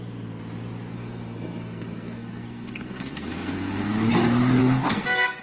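Jeep Cherokee XJ engine running at low revs, then revving up under load as it climbs a steep dirt bank, loudest near the top of the climb. A short steady high tone follows about five seconds in.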